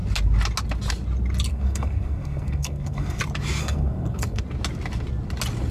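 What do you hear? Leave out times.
Crinkling of a protein bar's plastic wrapper being handled, an irregular run of crackles and clicks, with chewing.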